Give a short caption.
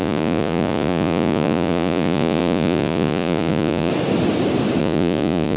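Ocean surf.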